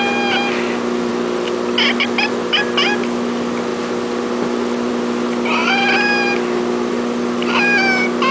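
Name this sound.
cat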